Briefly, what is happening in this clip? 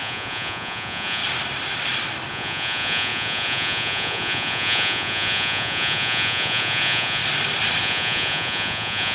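TNT Fireworks Cockatoo ground fountain burning, giving off a steady hiss as it sprays sparks.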